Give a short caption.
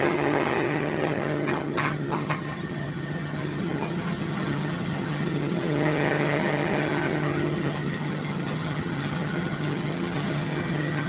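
Horn of an F59PHI diesel locomotive sounding a series of long and short blasts, as sounded for grade crossings, heard from inside a passenger coach. Under it runs the steady rumble of the coach's wheels on the rails.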